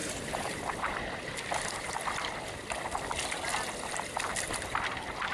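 Steady wind and water noise around a small outrigger boat at sea, with scattered light clicks and taps as a fishing hand line is worked off its hand-held spool.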